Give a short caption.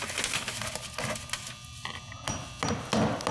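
Hammer tapping a siding nail through the nailing slot of a vinyl corner post into the wall: a few scattered knocks.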